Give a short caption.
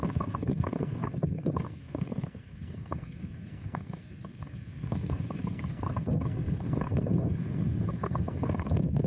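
Chromag Rootdown steel hardtail mountain bike descending a dirt trail: tyres rolling over dirt and roots, with the bike rattling and knocking over bumps and wind rushing on the microphone.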